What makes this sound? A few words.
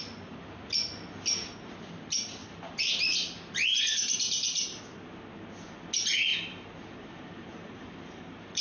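parrot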